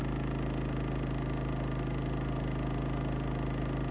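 Champion 4500-watt dual-fuel inverter generator running steadily on propane: an even engine hum from its single-cylinder engine.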